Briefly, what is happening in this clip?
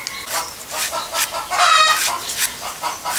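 Chicken clucking.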